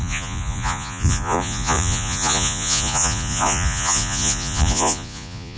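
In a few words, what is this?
frying pan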